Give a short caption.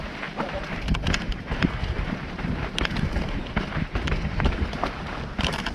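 Footfalls and scattered knocks from someone running down a dirt trail with a handheld phone.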